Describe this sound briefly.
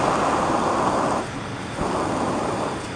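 Gas-cartridge mantle lantern with the gas burning at the mantle: a steady hiss.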